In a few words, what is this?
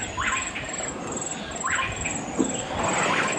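insect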